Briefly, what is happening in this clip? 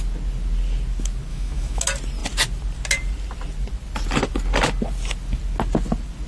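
Steel adjustable-angle welding magnet being handled: a scattering of light metallic clicks and knocks as its hinged arms are moved and it is turned over and set down.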